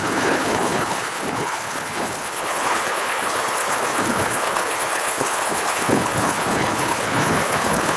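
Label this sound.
outdoor ambience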